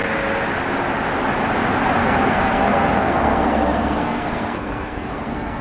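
A BMW M760e xDrive driving past: tyre and road noise swells to a peak about halfway through, then eases to a quieter steady rush near the end.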